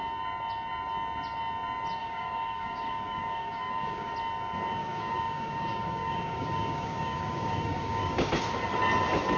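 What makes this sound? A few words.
level crossing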